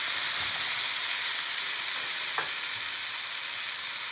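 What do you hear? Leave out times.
Seasoned fish fillets sizzling as they pan-fry in hot oil.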